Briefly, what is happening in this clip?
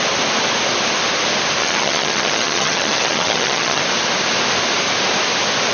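Waterfall pouring steadily: a constant, unbroken rush of falling water.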